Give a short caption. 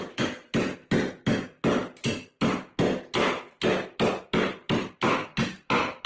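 Metal spoon scraping and chipping into thick freezer frost.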